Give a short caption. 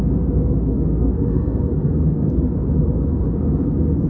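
Steady cabin noise of an Airbus A320neo in the climb: a constant low roar of airflow and its two CFM LEAP-1A turbofans at climb power, with a faint steady whine above it.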